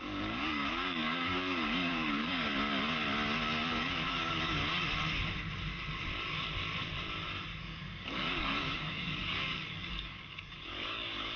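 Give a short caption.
Off-road racing engine heard onboard, revving hard and easing off again and again as the rider accelerates, shifts and slows through the track's jumps and turns. The pitch sweeps up and down continually.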